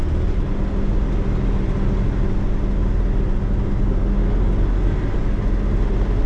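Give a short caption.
A truck's diesel engine runs steadily, heard from inside the cab while the truck is driven at low speed. It makes a continuous low drone with a faint tone above it that wavers slightly.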